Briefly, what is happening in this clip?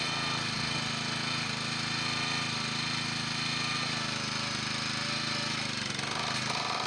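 Small gas engine of a hydraulic log splitter running steadily while firewood is split.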